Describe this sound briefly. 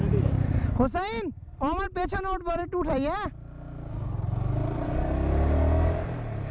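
Yamaha sport motorcycle's engine pulling away and running in low gear, revs rising and falling.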